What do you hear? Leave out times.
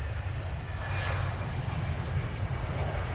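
Airbus A320's twin jet engines at takeoff power through the takeoff roll and lift-off, growing steadily louder, with a deep rumble under a high fan whine that slowly falls in pitch.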